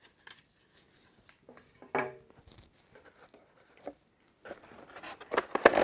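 Handling noise from unpacking plastic playset parts: paper wrapping rustling as it is pulled off, with light rubbing and knocks of parts and cardboard. The loudest rustling and scraping comes about five and a half seconds in, as hands dig into the cardboard box.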